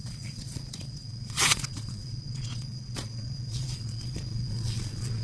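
Knife slicing into a fresh bamboo shoot and its tough husk sheaths being split and torn away, with one sharp crack about one and a half seconds in and a few quieter snaps after it.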